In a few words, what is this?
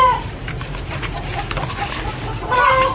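animal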